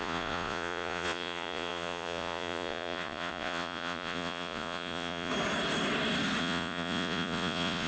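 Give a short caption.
Fighter jet engines running loud: a steady high whine over a broad roar.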